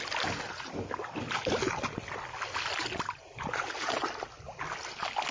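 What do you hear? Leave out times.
Wading footsteps in shallow floodwater: irregular sloshing and splashing as the legs push through the water and rice stubble.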